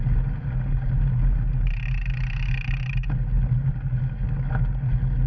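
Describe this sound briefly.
Mountain bike riding down forest singletrack, heard from a camera mounted on the bike: a steady, loud rumble of tyres on gravel with wind on the microphone, and frequent knocks and rattles as the bike rolls over roots and stones.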